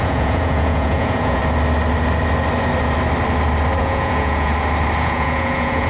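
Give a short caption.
Heavy diesel engine of a crawler crane running steadily under load, a low hum with a steady high whine over it.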